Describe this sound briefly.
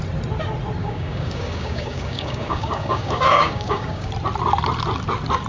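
Coconut milk poured from a steel bowl through a plastic strainer into a pot, after grated coconut is squeezed by hand in water.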